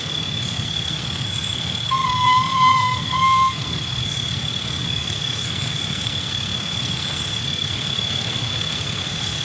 Toronto, ON, Canada - Crickets and Susurration
Side of roadway to lighthouse in Tommy Thompson Park. Interesting interplay between the sounds of crickets and the susurration of leaves caused by the wind. A few cyclists ride past, with the first one stopping (squeal of brakes) to light a "cigarette" before continuing.
Golden Horseshoe, Ontario, Canada